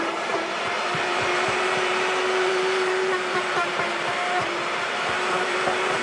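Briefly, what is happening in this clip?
Sinbo Super Blender SPB-1 crushing a jar full of ice: a steady, loud high motor whine with ice clattering against the blades, the pitch sagging briefly a few times.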